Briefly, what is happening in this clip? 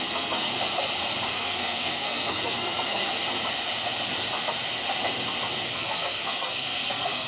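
Flower 2000 diesel railcar running away down the single track: a steady distant hiss and hum with scattered light clicks.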